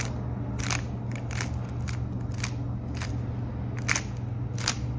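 Plastic 3x3 speed cube being turned through a nine-move corner-orientation algorithm: a series of sharp clicks as the layers snap round, about one every half second or so, unevenly spaced.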